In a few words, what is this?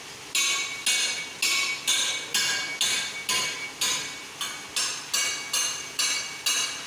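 metal striking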